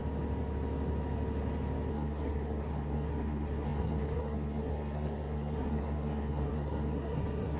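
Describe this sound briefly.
Cummins ISM diesel engine and Allison six-speed automatic transmission of a 2007 New Flyer D60LFR articulated bus running under way, heard from inside the bus as a steady low drone.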